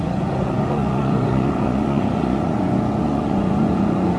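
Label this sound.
outboard motor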